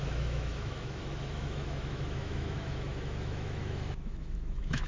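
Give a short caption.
Car engine and road noise heard from inside a moving car.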